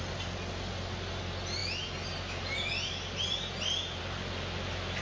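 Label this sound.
birds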